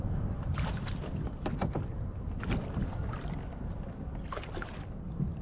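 Wind on the microphone and water lapping against a kayak hull, with a few short splashes as a hooked fish is brought up at the surface beside the kayak.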